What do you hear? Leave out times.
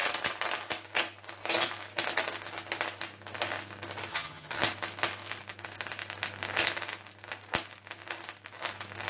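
High-voltage electric arc burning between two electrodes, crackling and sputtering in dense irregular snaps over a steady low hum.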